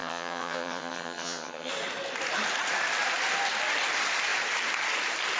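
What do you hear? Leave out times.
Studio audience laughing and applauding in reaction to a joke.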